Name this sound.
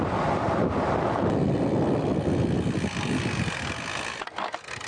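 wind noise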